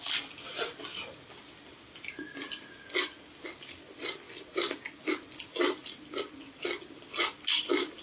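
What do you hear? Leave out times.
A person biting kernels off a cob of sweet corn and chewing them.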